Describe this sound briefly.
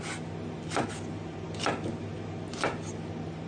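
Kitchen knife slicing a red bell pepper on a wooden chopping board.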